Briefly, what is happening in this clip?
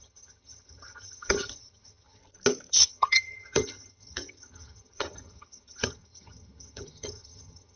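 Metal ladle stirring chicken pieces in sauce in a cooking pot: irregular clinks and scrapes against the pot, with wet sloshing of the sauce.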